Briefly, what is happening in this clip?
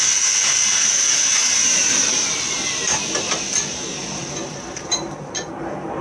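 Small handheld rotary power tool taking the square edges off a carved wooden thumbstick head.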